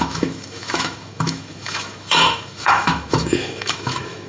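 Stiff wheat-and-semolina dough being kneaded by hand in a stainless steel bowl: a few irregular knocks and slaps as the dough is pressed and the bowl shifts, the loudest a little over two seconds in.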